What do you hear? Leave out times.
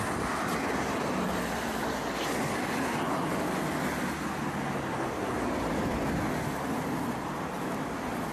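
Steady road traffic on a busy road: cars driving past in a continuous wash of tyre and engine noise.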